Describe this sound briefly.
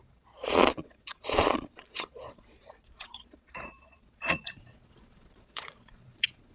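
Close-up mouth sounds of eating Indomie instant noodle soup: a handful of short, noisy slurps of noodles and broth, with chewing and small clicks in between.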